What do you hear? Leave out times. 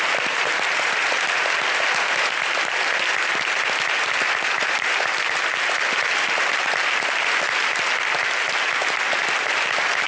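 A large studio audience applauding, sustained and steady.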